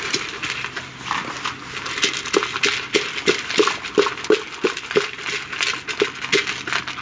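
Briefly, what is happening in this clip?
Three dogs eating dry kibble from their bowls: rapid, irregular crunching and chewing clicks.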